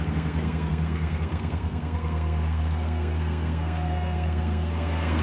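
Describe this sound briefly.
Takeuchi TL130 compact track loader's diesel engine running steadily as it works dirt.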